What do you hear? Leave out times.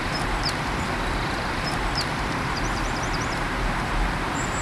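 Outdoor woodland ambience.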